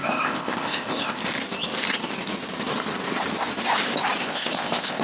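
Hands handling ground spice paste and chilli powder on a banana leaf: soft rustling of the leaf and the paste. About two and a half seconds in it turns into quick, scratchy crackling ticks.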